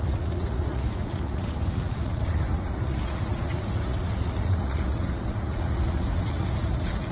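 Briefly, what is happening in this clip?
Steady rushing and splashing of water from fountain jets spouting onto wet paving, with a low rumble underneath.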